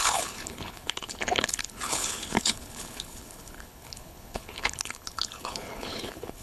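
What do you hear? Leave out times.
Biting and chewing fried cheese balls: many separate crunches of the fried crust, mixed with softer chewing of the cheese filling and sauce.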